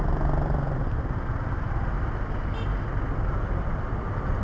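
Steady rumble of street traffic, with a low engine hum through the first second or so.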